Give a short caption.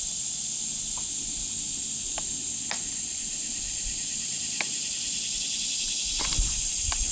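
Steady high-pitched drone of summer insects.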